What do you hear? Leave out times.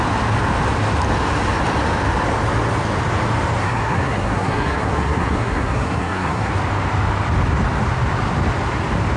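Heavy freeway traffic: a steady wash of tyre and engine noise.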